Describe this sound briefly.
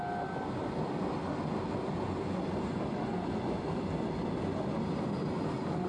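Indian Railways WDM-3A diesel locomotive, with its ALCO-type 16-cylinder diesel engine, passing and drawing away while hauling a works train, its wheels clattering over the rail joints.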